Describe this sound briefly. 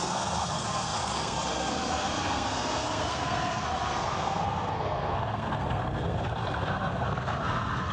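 Airplane engine noise: a steady, loud rushing with a slow whooshing sweep that dips in pitch and climbs back, like a plane passing overhead.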